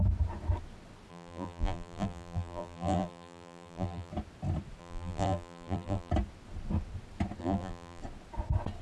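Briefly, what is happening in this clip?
Irregular knocks, clicks and light clatter as a vintage Tonka toy truck's pressed-steel chassis and wheel-and-axle assembly are handled, turned over and set down on a carpeted workbench.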